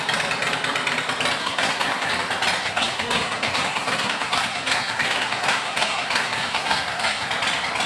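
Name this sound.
motorcycle engine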